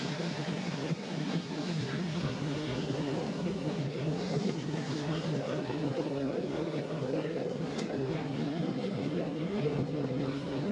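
Ride-on miniature railway passenger cars running along the track, heard from aboard: a steady rumble of the wheels on the rails, with a sharp click about eight seconds in.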